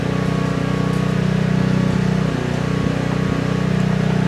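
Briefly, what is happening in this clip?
Steady low mechanical hum with several held tones and a faint hiss, unchanging throughout.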